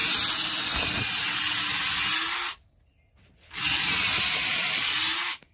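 Cordless drill with a 5/16-inch twist bit boring a hole right through a wooden timber. It runs for nearly three seconds, stops, runs again for about two seconds, stops, and starts once more near the end.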